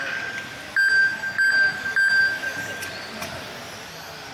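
Race timing system beeping three times about half a second apart, starting about a second in, as RC cars cross the lap-counting line, over the faint steady hiss of electric RC touring cars running on a carpet track.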